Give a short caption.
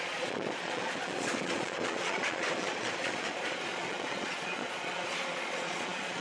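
Container freight train's flat wagons rolling past, their wheels running with a steady rumble and runs of clicks over the rail joints.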